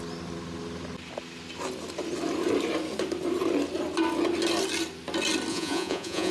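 A metal slotted spoon stirring chicken and potatoes in boiling broth in a metal pot, starting about one and a half seconds in. The liquid sloshes and the spoon scrapes and clinks against the pot. A low steady hum runs underneath at first.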